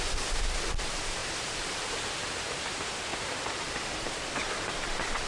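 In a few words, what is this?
footsteps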